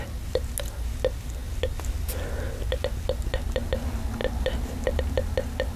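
Rapid tongue clicks close to the microphone, about four a second in a fairly even rhythm, each with the same hollow pop.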